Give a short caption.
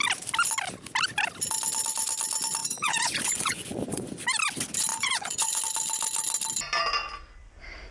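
A manual post driver is pounding a steel T-post into frozen ground, with repeated clanging metal-on-metal strikes and a ringing tone.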